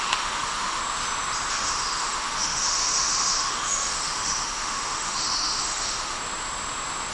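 Small songbird singing several high-pitched trills of rapid repeated notes that step between pitches, over a steady outdoor hiss with a faint constant high tone.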